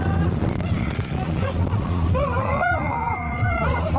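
Riders screaming on a log flume's drop, several long wavering screams coming in about halfway through. Under them runs a steady rush of water and air.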